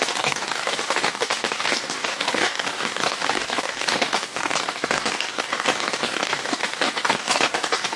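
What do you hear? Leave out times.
Steady rain falling on the fabric of a Helsport Varanger Dome tent, heard from inside as a dense, even patter of drops.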